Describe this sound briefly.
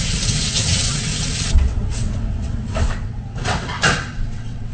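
Kitchen handling sounds.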